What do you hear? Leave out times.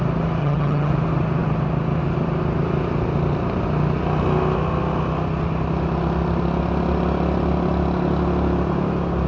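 Motor vehicle engine running at a steady pitch while climbing a hill road, a low even drone over road noise.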